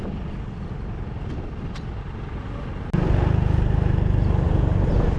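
Motor scooters riding along an island road, a steady low rumble of engines and road noise. It jumps abruptly louder about three seconds in.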